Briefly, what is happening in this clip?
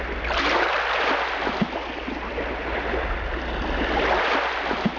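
Sea waves washing in, a rushing noise that swells and eases in slow surges.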